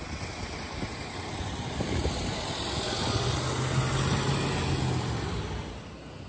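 A car driving past over the crossing: tyre and engine noise swells to a peak with a steady low hum about four seconds in, then fades. The sound drops away suddenly about six seconds in.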